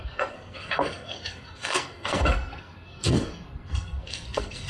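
Small cardboard Tier One baseball card box being handled and opened on a table: a string of short sharp taps, clicks and scrapes, the loudest about a second in and just past three seconds in.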